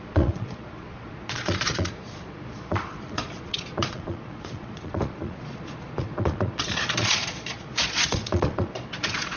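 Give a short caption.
Aluminium foil lining a baking dish crinkling and rustling in irregular bursts as raw ribeye steaks are handled and turned in their marinade, with a few sharp clicks. A faint steady hum runs underneath.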